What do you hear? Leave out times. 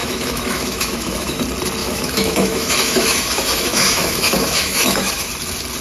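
Sugar syrup boiling in a stainless steel pot while a steel spoon stirs it, scraping and clinking against the pot.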